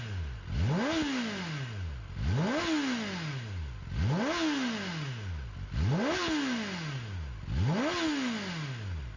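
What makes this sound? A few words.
motorcycle engine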